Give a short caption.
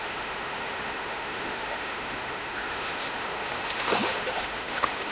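Trout stream flowing steadily.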